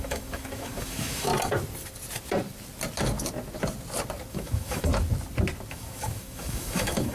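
Scattered light clicks and taps from gloved hands handling a refrigerator's plastic control housing and turning the cold control shaft to the off position, a handful of irregular knocks over the stretch.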